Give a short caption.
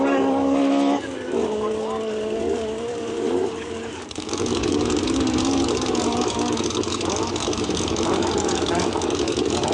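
Modified competition car engines on a dirt-trial course, run hard at high revs.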